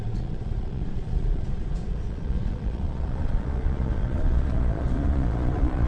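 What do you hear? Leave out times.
Istanbul M1 metro train pulling away and accelerating, heard from inside the passenger car.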